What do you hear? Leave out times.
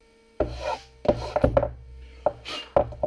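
Plywood boards with cut-out bottle holes knocked, shifted and set down on a wooden workbench.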